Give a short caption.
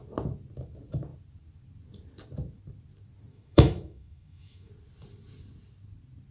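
Plastic tub enclosure being shut: a few light knocks and rubs of plastic.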